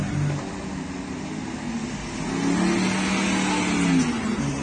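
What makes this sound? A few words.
car engine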